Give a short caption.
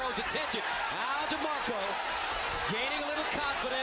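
Boxing arena crowd shouting and yelling in many overlapping voices, with sharp thuds of gloves landing as the fighters exchange hooks and body shots.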